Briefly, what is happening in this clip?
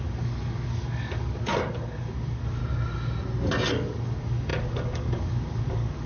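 Samsung dryer idler pulley assembly being taken off and fitted: a dozen or so sharp clicks and knocks of part handling.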